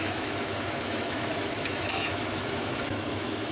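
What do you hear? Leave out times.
Onion and tomato mixture sizzling in a frying pan while soaked bulgur is scraped out of a steel pot into it and stirred in with a wooden spoon, with scattered clicks and scrapes of utensils against the metal pot and pan.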